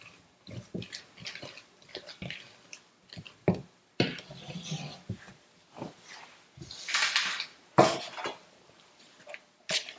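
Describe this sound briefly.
Spatula folding blueberries into thick almond-flour batter in a mixing bowl: irregular soft squelching and scraping strokes.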